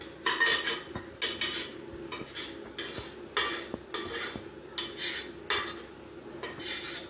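Metal spoon scraping boiled peas out of a metal pot into a pan, a run of scrapes and clinks of metal on metal about once a second.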